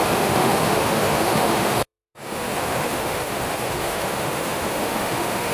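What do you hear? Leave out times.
A shallow stream running over stones, a steady rush of water.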